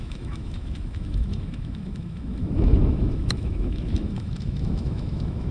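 Wind buffeting the microphone, a steady low rumble that swells about two and a half seconds in, with one sharp click just after it, a golf club striking the ball on a chip shot from the fringe of the green.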